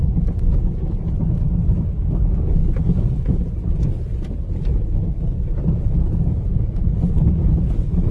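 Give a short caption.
Low, steady rumble of a car driving slowly over a potholed, muddy dirt road, heard from inside the cabin.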